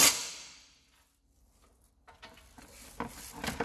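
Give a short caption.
Pneumatic impact wrench hammering on a wheel-hub bolt in a series of short bursts with pauses between them, about a dozen and a half in all. Each burst turns the bolt only a little further, so the bolt has not yet come up tight.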